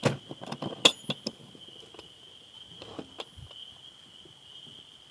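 Crickets chirring in a steady high tone, with a cluster of sharp clicks and knocks in the first second and a half and two more a little after three seconds in.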